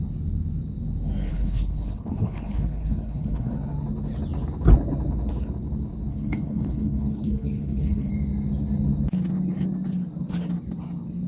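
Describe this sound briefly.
Crickets trilling steadily in high, even tones over a low steady hum, with faint scattered taps and scrapes of a small paintbrush working white enamel onto a wooden board.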